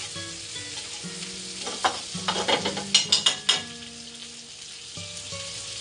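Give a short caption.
Melted butter sizzling in a stainless steel frying pan over a gas flame as a spoon bastes it over a swordfish fillet with thyme and garlic.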